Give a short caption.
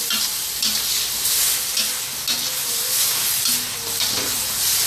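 Spatula clacking and scraping against a stainless-steel wok while stir-frying bamboo shoots, with the food sizzling.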